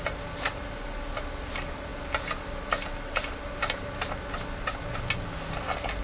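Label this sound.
plastic model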